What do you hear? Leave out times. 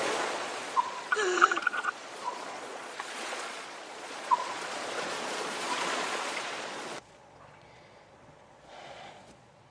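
Water ambience of waves or surf swelling and ebbing, opening with a heavy low hit.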